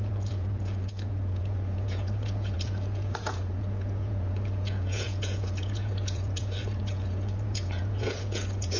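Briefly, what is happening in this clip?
Close-miked eating of braised fish: wet chewing and mouth sounds, with chopsticks clicking and scraping against the platter and a plastic cup. Short sharp clicks are scattered throughout over a steady low hum.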